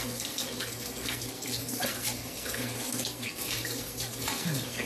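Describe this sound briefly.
Kitchen tap running into a sink, with splashing as hands are washed under it, over a low steady hum.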